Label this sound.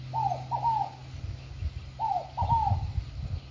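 dove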